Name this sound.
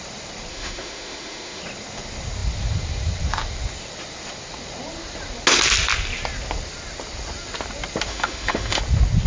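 rifle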